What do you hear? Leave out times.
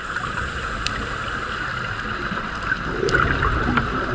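Underwater ambient noise picked up by a submerged camera: a steady hiss with a low rumble and scattered faint clicks.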